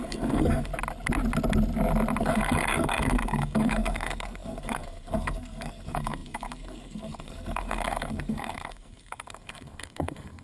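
Underwater, just after a speargun shot: the spear shaft and shooting line rattling and scraping in a dense run of sharp clicks and knocks as a speared fish is hauled in, loudest in the first four seconds and then trailing off.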